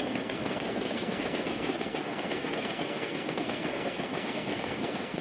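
Container freight train hauled by a JR Freight EF210 electric locomotive passing close by: a loud, steady rumble and clatter of wagon wheels on the rails.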